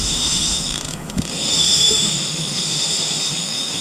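Fly reel's drag ratchet buzzing steadily as a hooked fish pulls line off the reel.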